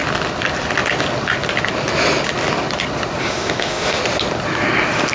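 Scattered small clicks and taps of hard plastic doll sandals being worked onto a doll's feet, with soft rustling of hands handling the doll.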